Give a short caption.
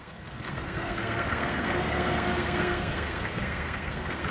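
Hammelmann DockBoy water-blasting unit's machinery running with a steady hum.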